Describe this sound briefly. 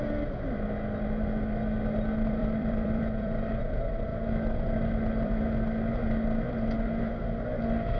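Honda Civic rally car's engine heard from inside the cabin, running hard at speed, its pitch climbing slowly under load and dropping sharply a few times, over steady road and tyre noise.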